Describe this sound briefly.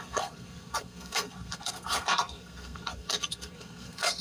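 Hot Wheels blister pack being opened by hand: the clear plastic blister crackles and clicks as the cardboard backing is peeled and torn away.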